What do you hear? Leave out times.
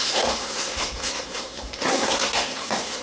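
Small cardboard box being handled and opened: irregular scraping, rubbing and crinkling of cardboard flaps.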